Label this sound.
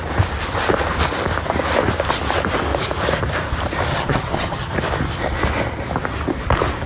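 footsteps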